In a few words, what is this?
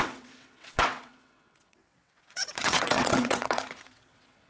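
object crushing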